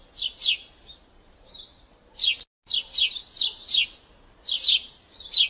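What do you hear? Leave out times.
Small birds chirping in quick, high, repeated calls.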